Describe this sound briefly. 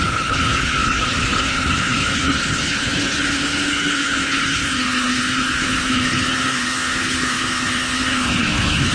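Cinewhoop FPV drone's brushless motors and ducted propellers whining steadily, over a hiss of prop wash.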